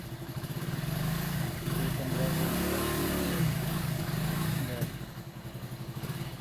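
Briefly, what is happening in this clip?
Hero Splendor Plus's single-cylinder four-stroke engine running and revved with the throttle.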